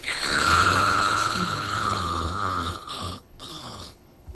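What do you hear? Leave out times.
Loud, exaggerated comic snoring.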